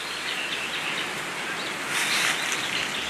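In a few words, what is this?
wind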